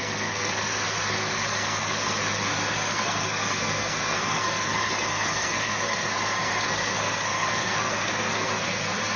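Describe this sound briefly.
Farmall tractor engine running steadily while it powers an antique burr mill grinding soybeans, the engine and the mill's grinding making one unbroken mechanical din with a constant low hum.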